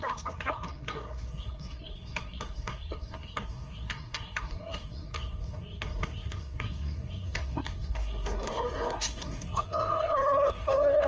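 Backyard chickens pecking at feed: many short taps of beaks. Over the taps come drawn-out, wavering hen calls, briefly at the start and again for about three seconds near the end, where they are loudest.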